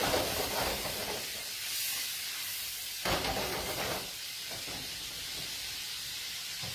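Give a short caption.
Prawns sizzling in a frying pan on a gas hob.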